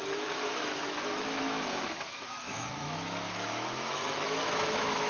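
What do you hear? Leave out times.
Mud buggy engine revving hard under load as it drives through a mud pit on paddle tires.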